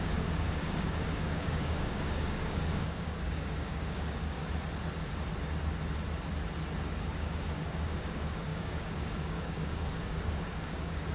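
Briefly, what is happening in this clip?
Airplane cabin noise in flight: a constant low engine drone under a broad rushing hiss, with a thin steady high whine on top.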